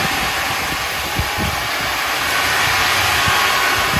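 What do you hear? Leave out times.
Woodworking machinery running steadily with a hissing whir, with a few scattered low knocks.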